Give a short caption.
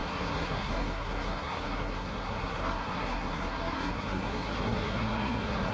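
Case 580L Turbo backhoe loader's diesel engine running under load, its revs rising and falling as it drives and works the loader bucket with a load of topsoil.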